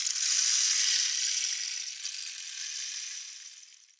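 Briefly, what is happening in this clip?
A carved wooden rain stick tipped on end, its fill trickling down inside in a steady, even patter like falling rain.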